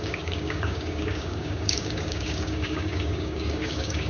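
Steady crackle of chicken pakoras deep-frying in oil, with a sharp click about two seconds in.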